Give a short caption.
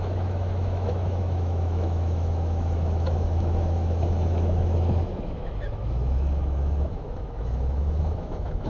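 Heavy diesel engines of dump trucks and a bulldozer running, a deep steady drone that breaks up and shifts in load a few times.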